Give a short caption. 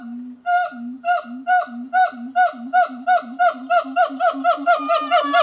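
A strange animal call: a long series of short sharp notes alternating with a lower note, speeding up steadily and ending in a downward slide.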